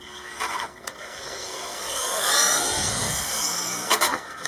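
Traxxas E-Revo electric RC monster truck driving fast past the camera: a whine from its electric motor and gearing that rises and falls as it goes by, loudest about halfway through. There are a few short knocks near the end.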